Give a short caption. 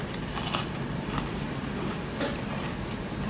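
Crisp crackling and crinkling of flaky laminated pastry being handled and torn, in short scattered bursts.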